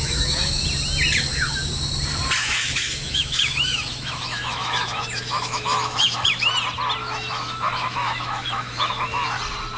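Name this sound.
birds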